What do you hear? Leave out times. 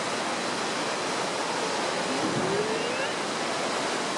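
Steady rushing-water din of an indoor waterpark, the water slides and water features making a loud, even wash of sound.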